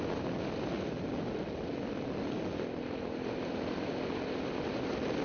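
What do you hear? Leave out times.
Motorcycle riding at a steady speed: a constant rush of wind over the action camera's microphone mixed with the engine's drone.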